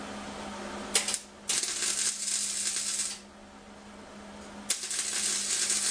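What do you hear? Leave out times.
MIG welder laying short spot and tack welds on sheet steel.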